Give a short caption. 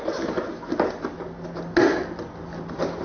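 Rustling and crinkling of a fleece vacuum-cleaner dust bag being handled and fitted into the bag compartment of an ETA 0502 Mio II vacuum cleaner, with scattered plastic clicks and knocks.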